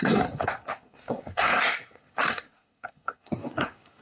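Metal clicks and knocks and a scraping slide as the HK43's bolt carrier and recoil spring are drawn rearward out of its stamped steel receiver; the slide, about one and a half seconds in, is the loudest part.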